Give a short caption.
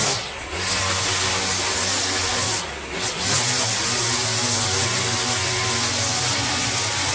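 Line trimmer running at speed while cutting grass along a path edge, with the throttle eased off briefly several times.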